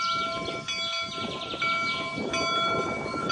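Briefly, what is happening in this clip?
Union Pacific No. 119, a 4-4-0 steam locomotive, moving slowly with its bell ringing.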